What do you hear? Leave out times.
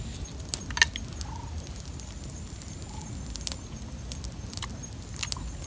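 Small wood campfire crackling, with irregular sharp pops and snaps.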